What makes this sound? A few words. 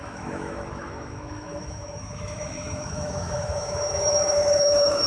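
vehicle engine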